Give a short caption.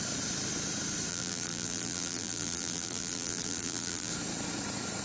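Band sawmill running steadily, its band blade cutting lengthwise through a squared block of wet teak, a constant machine drone with a high whine.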